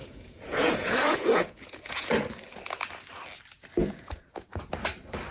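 Zip of a zip-around wallet binder being pulled open with a rasp lasting about a second, followed by handling clicks and a sharp knock about three and a half seconds in as the wallet is opened out.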